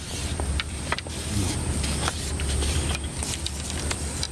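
Outdoor pond-side ambience: insects droning in one steady high tone over a steady low rumble, with scattered short clicks.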